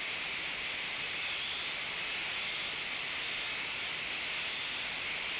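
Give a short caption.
Blade 180QX mini quadcopter's motors and propellers running in flight, picked up by a camera on the quadcopter itself: a loud, steady hissing whine that doesn't change.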